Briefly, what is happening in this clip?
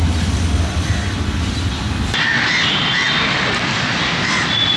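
Outdoor city ambience: crows cawing and other short bird calls over a low rumble of traffic. The background changes abruptly a few times.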